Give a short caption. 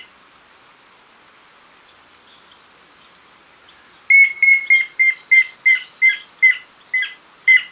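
Male grey-headed woodpecker singing.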